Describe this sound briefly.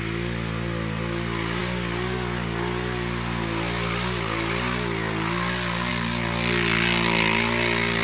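ATV engine running hard at high revs, its pitch dipping and recovering slightly, as the spinning tyres churn through deep bog mud under heavy load.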